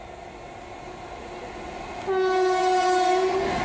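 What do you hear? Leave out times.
Twin WAG-5 electric locomotives sounding their horn.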